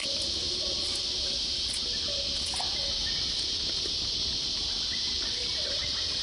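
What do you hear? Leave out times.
Steady high-pitched insect chorus, with a few faint short clicks scattered through it.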